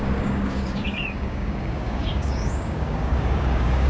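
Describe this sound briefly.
Roadside ambience.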